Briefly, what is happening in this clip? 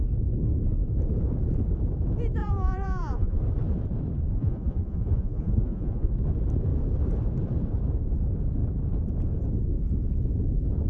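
Wind rushing over a helmet-mounted action camera's microphone, along with skis running on snow, during a steady downhill ski run.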